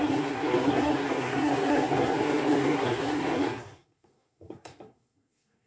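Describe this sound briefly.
Handheld immersion blender running steadily in a bowl of liquid batter (eggs, sugar and milk), its motor holding one steady hum.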